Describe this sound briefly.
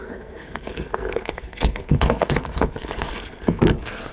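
Plastic wrap and tape being cut and torn off a cardboard trading-card hobby box with a small blade. Scattered crinkles, scrapes and light knocks come from the box being handled.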